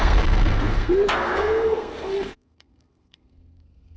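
Acetylene from calcium carbide exploding under a steel barrel: a loud blast that blows the barrel into the air, with a second sharp bang about a second in. The noise cuts off abruptly about two and a half seconds in, leaving a faint low hum.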